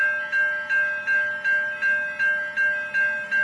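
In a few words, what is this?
crossing bell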